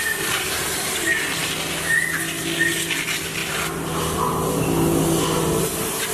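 Compressed-air blow gun hissing steadily as it blasts the hot keypad mold and the molded silicone rubber sheet during demolding, with a steady low machine hum underneath.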